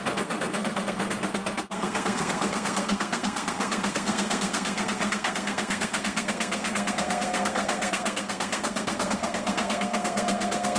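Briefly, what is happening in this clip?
Old farm tractor's engine working hard under a plow load, its exhaust a rapid, steady popping over a low drone.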